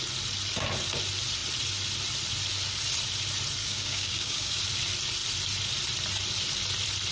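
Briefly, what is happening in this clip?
Cubed red meat sizzling in oil in a frying pan, a steady hiss over a low hum.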